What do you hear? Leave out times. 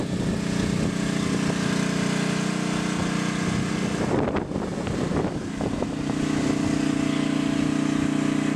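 Portable generator engine running at a steady speed, a constant low hum, under the hiss of wind and driving rain with gusts buffeting the microphone.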